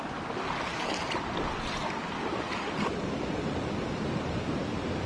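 Stream water flowing over rocks: a steady rushing noise.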